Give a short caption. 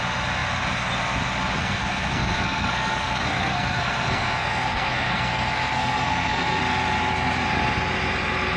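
Diesel tractor engines running steadily under heavy load as they haul an overloaded sugarcane trolley.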